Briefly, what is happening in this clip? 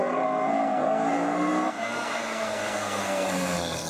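Race car engine revving hard, its pitch climbing and dropping repeatedly as it goes through the gears.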